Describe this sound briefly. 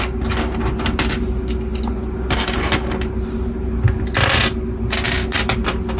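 Loose Lego plastic pieces clicking and clattering as they are picked through and snapped together.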